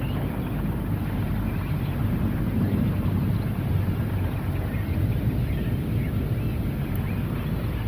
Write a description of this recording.
Rio em Barca dAlva, Portugal. Mapa Sonoro do Rio Douro Douro, Barca dAlva Douro River Sound Map